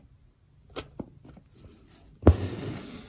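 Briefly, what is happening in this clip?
Hand embroidery on a twill cap in a hoop.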